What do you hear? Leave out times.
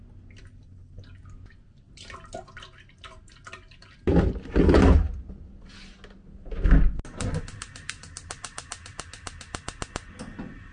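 Kitchen handling sounds: a series of knocks and clunks of containers and a metal pot on a counter and stove, with a short stretch of water pouring.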